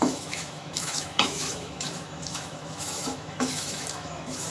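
Thick masala gravy stirred in a nonstick kadhai, with a scrape against the pan about once a second over a soft, steady sizzle.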